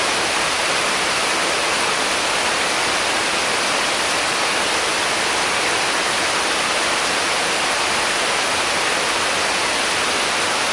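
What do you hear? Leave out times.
Intense, constant rain falling on mango, papaya and other tree leaves: a steady, even hiss with no single drops or other sounds standing out.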